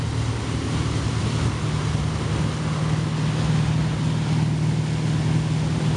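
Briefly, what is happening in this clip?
Wakesurf boat engine speeding up.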